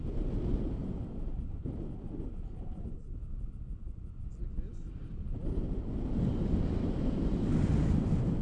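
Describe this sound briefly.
Wind rushing over the camera microphone on a tandem paraglider in flight just after launch.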